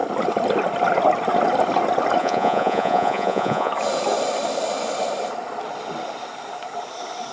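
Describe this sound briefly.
Scuba diver breathing through a regulator underwater.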